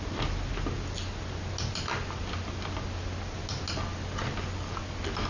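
Computer mouse clicking: two sharp clusters of clicks, about one and a half seconds in and again about three and a half seconds in, with a few fainter ticks between, over a low steady hum.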